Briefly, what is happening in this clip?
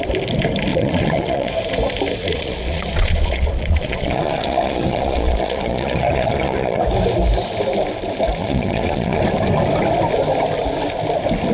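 Muffled underwater water noise of scuba diving: gushing exhaust bubbles from a diver's regulator and water moving past the camera, swelling and ebbing with each breath.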